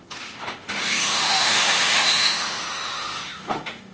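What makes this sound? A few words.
cordless drill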